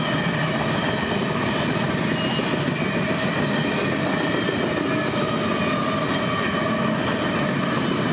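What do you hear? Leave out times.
Freight cars of a mixed freight train rolling steadily past on the rails, with wheels clicking over the track and steady ringing tones over the rumble.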